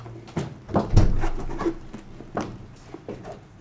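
Knocks, clicks and a heavy thump of people moving about at a front door in a small hallway, the loudest thump about a second in.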